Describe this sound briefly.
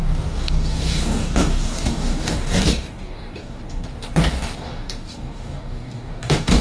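Utility knife slitting the packing tape along the top seam of a large cardboard box, with scraping and several sharp knocks as the box and knife are handled.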